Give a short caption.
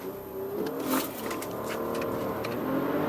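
Car engine accelerating hard from a standstill, heard from inside the cabin. It gets louder as it goes, its pitch climbing and dropping back at each gear change.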